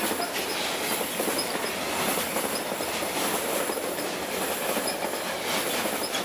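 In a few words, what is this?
freight train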